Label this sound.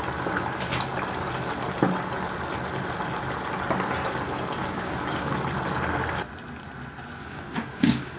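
cooking pot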